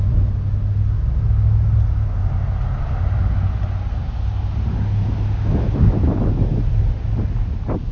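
Steady low rumble of wind on the microphone, with road traffic passing along the beachfront road and the wind gusting harder about two-thirds of the way through.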